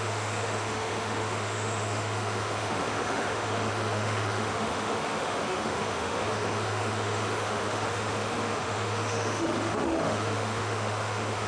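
Steady background hum with a hiss over it, the constant sound of a machine such as an air conditioner running in the room. A brief faint voice-like sound comes about nine and a half seconds in.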